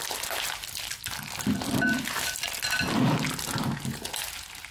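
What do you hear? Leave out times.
Hands kneading and squeezing crunchy slime full of small beads in a glass bowl: dense crackling and popping with sticky squelches.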